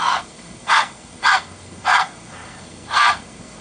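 Five short, soft breathy puffs of a person's breathing, spaced about half a second to a second apart.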